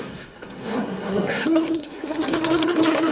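A thin stream of water running from the tap of a plastic water canister over hands into a plastic sink basin, building up about half a second in. It opens on the fading end of a thud, and a steady low hum joins about halfway through.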